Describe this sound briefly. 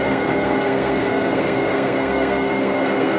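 Boeing 757's jet engines heard from inside the passenger cabin during the climb after takeoff: a loud, steady rush with a high, steady whine and a low hum held throughout.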